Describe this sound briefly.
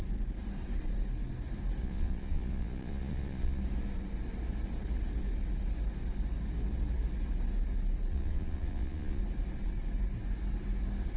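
Steady low rumble of a vehicle's engine and road noise heard from inside the cabin while driving.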